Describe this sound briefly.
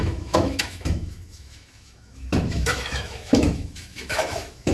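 A string of irregular knocks and thumps, about a dozen.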